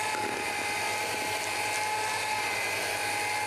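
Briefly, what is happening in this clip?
Electric hand mixer running, its twin beaters whisking flour, eggs and water into a thin batter in a stainless steel bowl.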